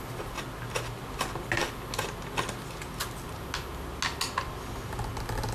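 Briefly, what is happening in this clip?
Small screwdriver working the screws out of a laptop's hard-drive caddy: scattered sharp metallic clicks and ticks at irregular intervals.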